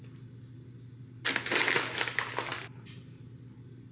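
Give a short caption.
A paper flour bag crinkling.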